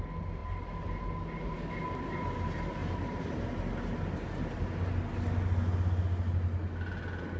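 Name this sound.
train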